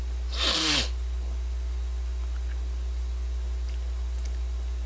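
A man gives one short, breathy vocal burst with a falling pitch, like a sneeze or a snorting laugh, about half a second in. A steady low hum runs underneath.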